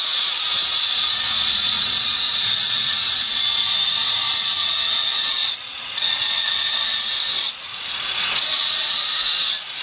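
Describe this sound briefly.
Angle grinder grinding away the cement edge of a concrete countertop cutout so a drop-in ice chest will fit.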